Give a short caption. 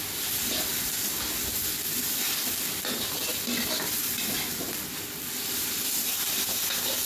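Thin beef slices sizzling in hot oil in a steel wok as a metal spatula stirs them. A few sharp knocks and scrapes come from the spatula against the pan.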